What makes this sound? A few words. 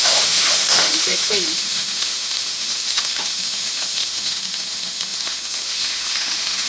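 frying egg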